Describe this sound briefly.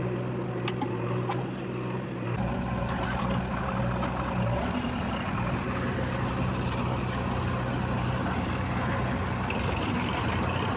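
Heavy diesel engines running steadily, from a JCB 3DX backhoe loader and a Swaraj 735 FE tractor.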